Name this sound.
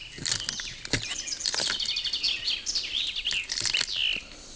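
songbird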